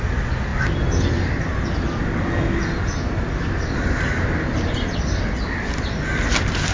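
Steady low background rumble with scattered short bird calls, and a few light clicks near the end.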